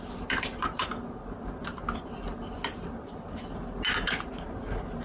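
Light plastic clicks and taps from handling an electric toothbrush and its charging base, with a louder clatter about three and a half seconds in, where the toothbrush is dropped.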